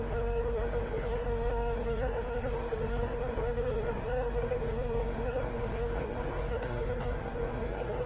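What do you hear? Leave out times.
Steady electrical hum with a thin whine from the soldering bench equipment.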